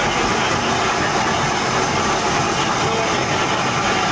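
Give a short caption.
Steady, loud mechanical noise of the LNER Class A4 steam locomotive Sir Nigel Gresley working, heard on the footplate beside the open firehole.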